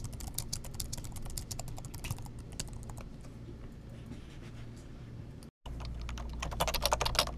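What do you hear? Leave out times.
Typing on an Apple aluminum "chiclet" keyboard: a quick, irregular run of light, high-pitched taps from its low-profile scissor-switch keys.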